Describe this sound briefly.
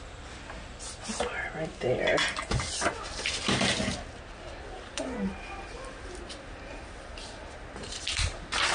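Scissors snipping through sheets of sublimation transfer paper.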